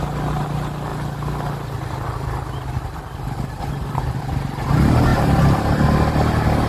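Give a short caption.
A motor vehicle's engine running on the move, a steady low hum.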